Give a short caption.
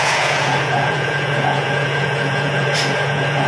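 Milling machine running, its 1-inch drill bit cutting slowly into a metal hammer head.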